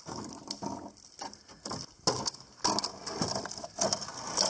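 A rusty metal road-sign post, hauled up by a rope, scraping and knocking against a wooden bridge railing in a series of irregular clunks, the loudest a little past the middle and near the end.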